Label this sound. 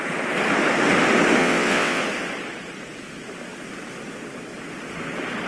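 ocean waves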